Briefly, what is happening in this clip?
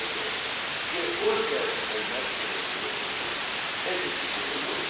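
A faint, muffled voice talking, barely above a steady hiss that fills the recording.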